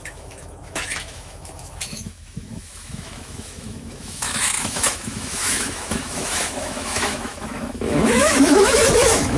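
Nylon puffy jacket and quilted shelter fabric rustling as a person moves about inside a small ice-fishing shelter. It is quiet at first and grows louder over the last few seconds as they push toward the door.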